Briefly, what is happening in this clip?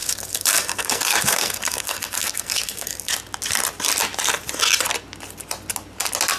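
Foil wrapper of a 2014 Bowman Platinum baseball card pack being torn open and crinkled by hand: a long run of irregular crackles and rustles.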